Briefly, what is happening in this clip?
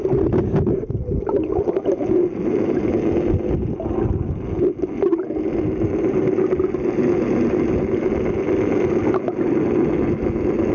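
A boat engine's steady drone heard underwater, picked up by a submerged camera.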